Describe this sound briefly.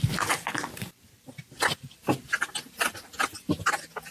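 Hand roller pressed and rolled over a cut-out stencil on a soft clay slab, impressing the pattern.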